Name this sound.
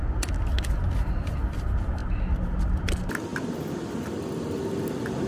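screwdriver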